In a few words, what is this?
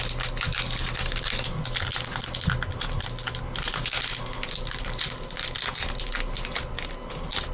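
card pack wrapper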